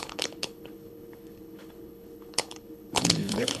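Metallised anti-static bag crinkling and crackling as it is handled, in a short run of sharp crackles at the start, then going quiet apart from a single click later on.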